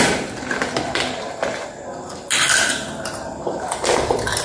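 Plastic snack packets rustling and crinkling as they are handled, in a few separate bursts.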